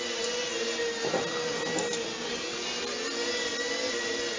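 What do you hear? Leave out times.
Brush cutter engine running steadily at high speed, a whining tone that wavers slightly in pitch.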